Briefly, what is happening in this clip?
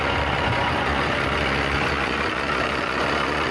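2007 Peterbilt 357's 15-litre six-cylinder diesel engine idling steadily.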